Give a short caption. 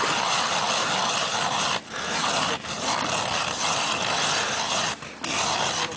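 Hand-crank ice auger grinding and scraping as its blades cut down through lake ice, in a rhythmic churn that stops briefly a few times.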